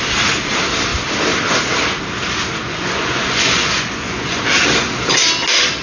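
Bicycle being handled and pulled out: a few short clatters and rattles about four and a half seconds in, over a faint background hiss.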